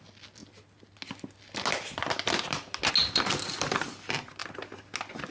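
Plastic bag of chia seeds crinkling and rustling as it is handled, starting about two seconds in.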